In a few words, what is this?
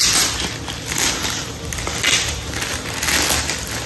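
plastic bag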